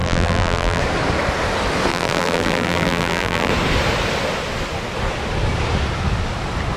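Sea surf breaking and washing up the sand, swelling about one and a half to three and a half seconds in, with wind buffeting the microphone.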